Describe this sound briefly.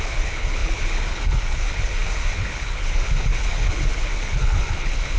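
Indoor swimming pool ambience: an uneven low rumble with gently lapping water and a steady hiss.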